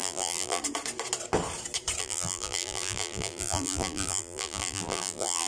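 Wire whisk beating pancake batter in a stainless steel mixing bowl: fast, irregular clicking and scraping of the whisk against the metal, with one louder knock a little under one and a half seconds in.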